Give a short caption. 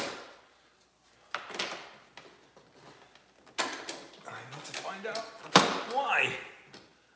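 Porsche 991 tail-light unit being pushed and worked against the rear bodywork.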